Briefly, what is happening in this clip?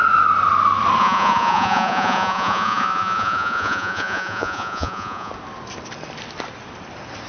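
Emergency vehicle siren in a slow wail.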